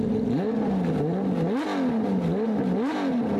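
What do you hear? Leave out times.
Rally car engines at high revs across several shots.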